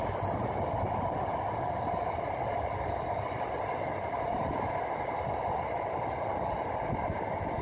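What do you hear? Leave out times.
Double-stacked container freight train's wagons rolling past close by: a steady rolling rumble with a constant ringing tone from the wheels.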